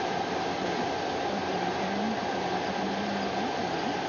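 Heavy diesel machinery, the transporter's power packs and the barge's deck pumps, running steadily in a continuous engine din.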